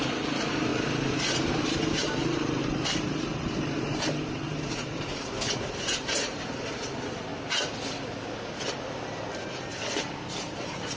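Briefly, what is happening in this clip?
Steel shovel chopping and scraping into dry, stony ground while digging a foundation trench along the layout lines: irregular sharp strikes.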